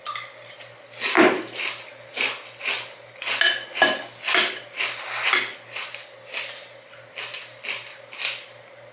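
A spoon clinking against a glass bowl of cereal and milk, about two light clinks a second, a few of them around the middle ringing briefly.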